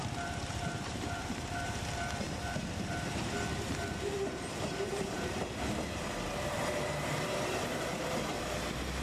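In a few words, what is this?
diesel train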